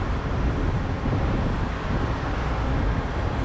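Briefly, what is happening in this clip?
Steady low rumble of vehicle and street noise.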